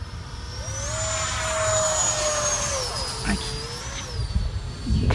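Electric ducted fan of an E-flite 64mm F-16 Falcon RC jet whining in flight overhead. The whine rises in pitch about a second in, holds, and is loudest around two seconds, then drops back just before three seconds, with a brief rise and fall near four seconds. A short low rumble comes near the end.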